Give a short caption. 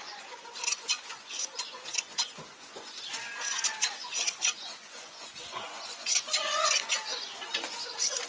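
Hand sheep shears snipping through a sheep's fleece: irregular sharp metal clicks, often several in quick succession.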